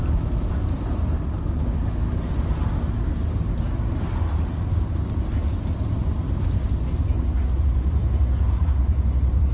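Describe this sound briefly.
Double-decker bus heard from inside on the top deck while cruising on an open road: a steady low engine and road drone, with occasional light ticks and rattles from the bodywork.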